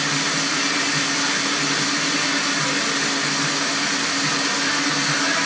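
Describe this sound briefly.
Cordless drill running steadily, spinning a steel rod mandrel as steel wire is wound onto it into a tight coil for chainmail rings.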